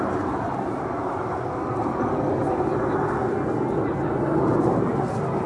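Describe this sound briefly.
An F-15J fighter's twin turbofan engines make a steady rushing jet noise as it flies past.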